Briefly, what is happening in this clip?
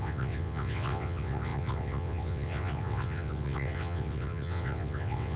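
Pedicure foot bath running: a steady low hum with faint water sounds that holds evenly throughout.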